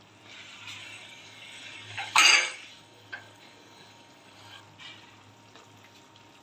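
Wooden spatula stirring a wet mutton curry in a steel pot, a rising wet hiss, then one loud sharp clatter of the spatula on the pot about two seconds in, with a few light ticks afterwards. A faint low hum runs underneath.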